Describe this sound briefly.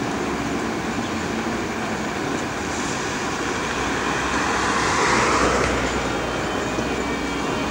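Pair of Romanian-built electric shunting locomotives.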